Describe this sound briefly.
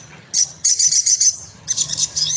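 Sogok ontong sunbird singing.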